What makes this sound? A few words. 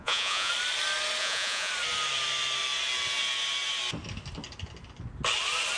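power drill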